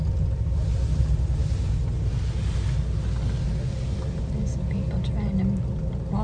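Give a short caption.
Steady low rumble inside a moving gondola cabin as it rides down the cable.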